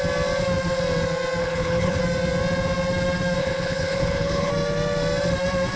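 Small motor whining steadily as the low vehicle moves along, a high hum with a row of overtones over a rough rumble, its pitch wavering slightly about four and a half seconds in.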